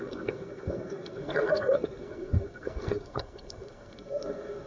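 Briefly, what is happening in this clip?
Underwater sound picked up by a diver's camera: irregular gurgles and sloshing surges with scattered sharp knocks.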